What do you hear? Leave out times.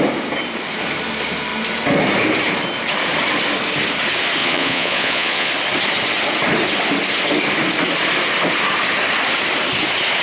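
Concrete breaking and rubble falling as a Liebherr R944 high-reach demolition excavator tears into a multi-storey building, a continuous loud clatter.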